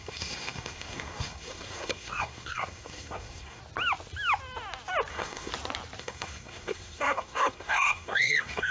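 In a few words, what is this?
puppy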